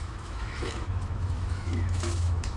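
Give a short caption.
Plastic tyre lever clicking and scraping against a bicycle wheel's rim and rubber tyre as the tyre and inner tube are pried off, in scattered clusters of clicks over a low steady rumble. The inner tube burst at the valve while being pumped and is being replaced.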